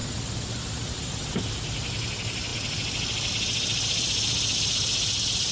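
Outdoor insect chorus: a high, even buzzing that swells about halfway through, over a steady low background rumble. A single sharp click about a second in.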